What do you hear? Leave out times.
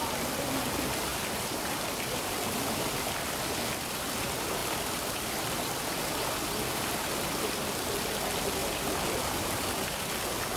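Steady rushing of flowing water, even and unbroken.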